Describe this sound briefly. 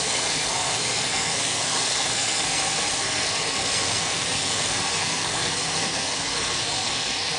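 Jet engines of an Airbus A330-200F freighter running at taxi power, a steady rushing jet noise.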